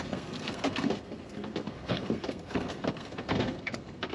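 Wind buffeting and choppy water slapping against a small boat's hull: a steady rush broken by many irregular knocks and crackles.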